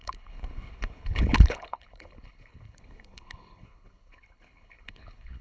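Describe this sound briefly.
Water in an ice-fishing hole splashing and sloshing as a camera is plunged through it.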